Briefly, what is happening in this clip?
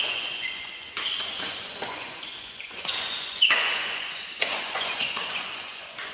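Badminton rally.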